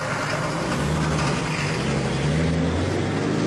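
A vehicle engine running with a low, steady rumble and hum.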